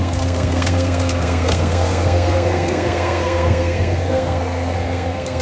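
Compact track loader's engine running steadily as its bucket pushes into a pile of cut branches and brush, with twigs and branches snapping and crackling several times.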